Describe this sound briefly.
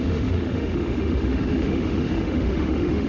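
Intermodal freight train's container wagons rolling past at speed: a steady rumble of wheels on the rails.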